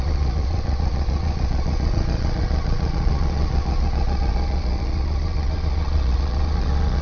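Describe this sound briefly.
KTM 1290 Super Duke GT's V-twin engine started through a new aftermarket slip-on silencer. A few clicks come first.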